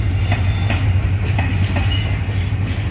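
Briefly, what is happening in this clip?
Diesel locomotives hauling a train of phosphate hopper wagons past at close range: a steady, loud low engine drone.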